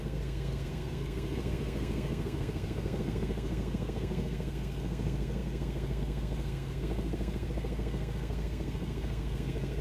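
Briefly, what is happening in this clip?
Helicopter in flight heard from inside the cabin: a steady deep drone of engine and rotors.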